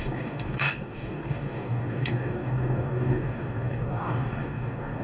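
The flintlock-style lock of an 18th-century English ball-reservoir air gun by Edward Bate being worked by hand: sharp metallic clicks as the cock is drawn back through half cock and full cock and let fall against the frizzen. The loudest click comes about a second in, a smaller one a little after two seconds, and another near the end.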